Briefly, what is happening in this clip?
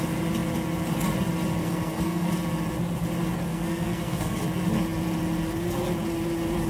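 Honeybee colony humming inside the hive, heard from a microphone among the combs.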